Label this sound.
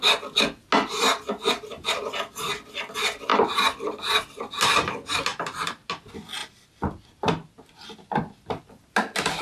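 spokeshave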